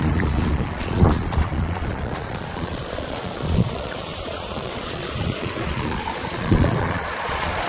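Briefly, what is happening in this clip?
Water rushing through a breach in a beaver dam in a small canal, with wind buffeting the microphone in irregular gusts.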